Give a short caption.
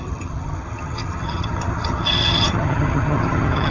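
Check valve in a Trane heat pump's TXV bypass liquid line chattering with a buzz after the compressor shuts off.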